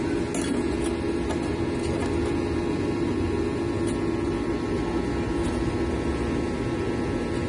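A bent 1/8 by 3/4 inch steel flat-bar hoop handled on a steel work table, giving a few light metallic clinks, the loudest about half a second in, over a steady hum.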